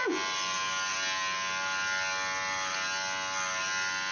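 Bravura cordless pet clipper fitted with a comb attachment, running with a steady buzz as it is swept through a puppy's fluffy coat. A brief falling vocal sound comes about a quarter-second in.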